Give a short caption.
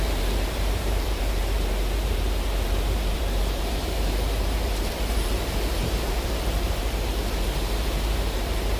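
Steady rush of wind and breaking surf on the beach.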